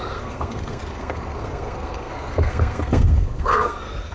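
Scania truck's diesel engine running steadily, heard from inside the cab, with a couple of heavy thumps a little past halfway.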